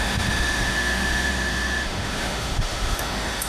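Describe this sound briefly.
Handheld leaf blower running steadily, a motor hum under a rush of blown air.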